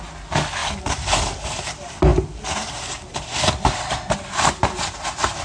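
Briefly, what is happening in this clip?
Paper towel crumpling and rustling as wet hands are dried, among scattered knocks and bumps close by.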